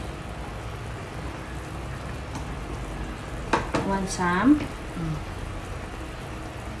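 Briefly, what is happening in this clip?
Pot of squash simmering steadily on the stove, with occasional sharp clicks and scrapes of a knife and fork on a cutting board as boiled chicken is shredded.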